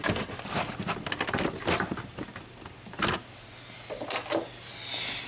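Clicks and rustles of cables and connectors being handled and plugged in on an opened Amiga 500 motherboard: a quick run of clicks, then a couple of single clicks, and a soft hiss near the end over a faint steady hum.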